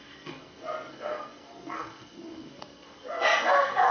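A dog barking a few short times, the last and loudest near the end.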